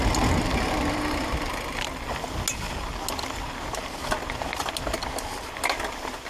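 Mountain bike rolling along a dirt singletrack trail: a low rumble of tyres on dirt, with scattered sharp clicks and rattles from the bike. The sharpest click comes about two and a half seconds in.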